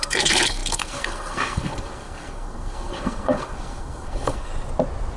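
Cut potato pieces dropped into a metal pot of water, splashing loudly about half a second in. A few short knife knocks on a wooden cutting board follow as a carrot is cut.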